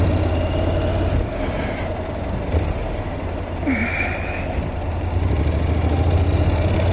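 Honda NC750X's parallel-twin engine running steadily under way, a constant low drone with road and wind noise over it. A short higher-pitched tone sounds about three and a half seconds in.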